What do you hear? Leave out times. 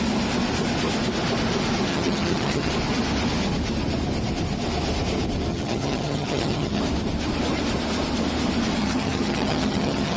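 Tractor-driven peanut sheller (groundnut decorticator) running under load, shelling pods, with its sieve tray shaking the kernels. It makes a loud, steady, dense mechanical noise, mixed with the drive from the tractor.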